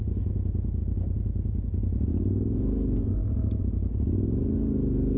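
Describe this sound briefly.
Polaris RZR side-by-side engine running under way, its revs rising and falling with the throttle.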